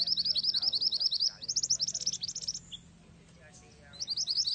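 Yellow mantenan songbird singing a fast rolling trill ('ngerol'), breaking into a few louder separate notes about two seconds in, pausing for about a second, then trilling again near the end.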